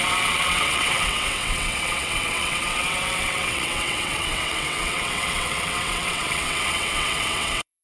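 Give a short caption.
A hexacopter's brushless motors and propellers whirring steadily in flight, several tones drifting slightly in pitch over a hiss.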